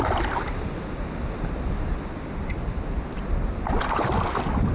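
Wind rumbling on the microphone, with a few brief splashy bursts of water from a hooked trout being played in close.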